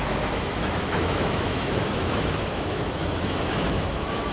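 KLM Airbus A330-203 twin-engine airliner on final approach with its landing gear down, its jet engines giving a steady rumbling roar.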